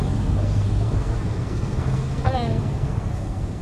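Steady low rumble of wind buffeting the camera microphone outdoors, with a brief voice about two and a half seconds in.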